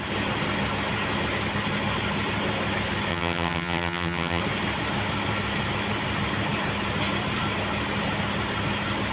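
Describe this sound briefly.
Toyota forklift engine running under load, its pitch rising and falling as it lifts and carries a large log.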